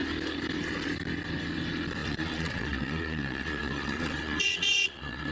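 Motorcycle engine running steadily at riding speed, with road and wind noise, and two quick horn toots about four and a half seconds in.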